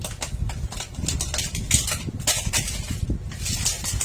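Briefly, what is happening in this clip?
Irregular clicks, taps and clinks of hand work on metal parts.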